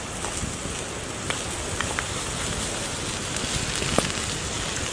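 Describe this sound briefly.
Cockles in their shells sizzling on a hot plate over a wood fire as sauce is spooned onto them.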